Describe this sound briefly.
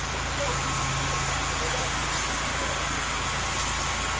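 Motor vehicle engine idling steadily, with a couple of brief clicks.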